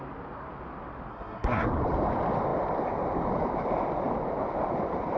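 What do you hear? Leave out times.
Rushing creek water pouring down the natural sandstone water slide.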